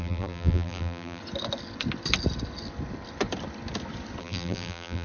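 Wind buffeting the microphone in an uneven low rumble, with scattered light clicks and jangles as a fish is played on the line at the side of the boat.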